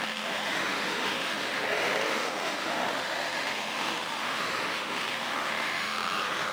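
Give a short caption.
Several motocross dirt bike engines racing at once, revving up and down in overlapping rising and falling buzzes.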